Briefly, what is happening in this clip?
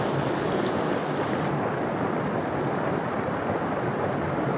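Steady rushing of a stream running over rocks.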